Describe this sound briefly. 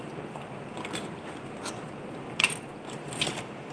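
Crunching and chewing of crispy fried chicken close to the microphone: a few short sharp crunches.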